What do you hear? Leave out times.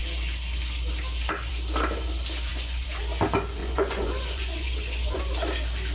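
Water running from a kitchen tap into a sink while dishes are washed by hand, splashing over a metal pot and other dishes, with scattered knocks of dishes against the sink.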